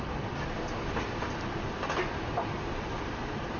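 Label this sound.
airliner cabin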